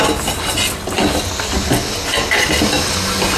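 Steel spoon stirring dry wheat rava and split moong dal in an open stainless steel pressure cooker, scraping and clinking against the pot about three times, roughly a second apart, over a faint steady hiss.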